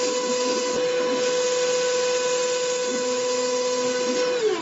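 Tormach CNC mill spindle turning a small end mill through the workpiece: a steady whine over a steady hiss. Near the end the whine slides down in pitch as the spindle spins down.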